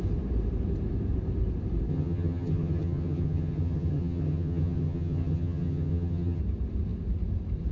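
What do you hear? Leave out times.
Cabin noise of an Airbus A320neo on its landing roll-out, heard from a window seat over the wing: a loud, steady low rumble of the landing gear on the runway and the Pratt & Whitney geared turbofan engines.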